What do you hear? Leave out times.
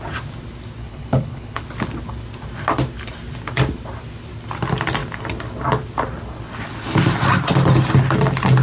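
Hands swishing and squeezing through a basin of watery shaving-cream lather, making irregular wet squelches, sloshes and pattering pops.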